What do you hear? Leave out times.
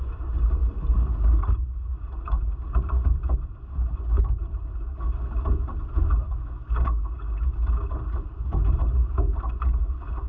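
Nacra Infusion F18 catamaran sailing fast: water rushing and splashing along the hulls under heavy wind buffeting on the microphone.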